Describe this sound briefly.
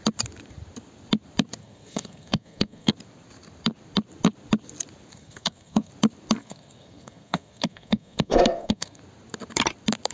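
A hand tool tapping and chipping at rock and packed dirt.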